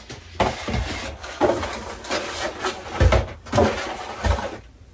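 Cardboard boxes and toiletry items being handled and set down: rustling with several soft knocks and thumps, dying away near the end.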